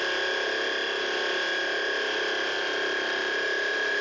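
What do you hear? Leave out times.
Electric motor and gearbox driving a 3D-printed centrifugal water pump, running with a steady high whine.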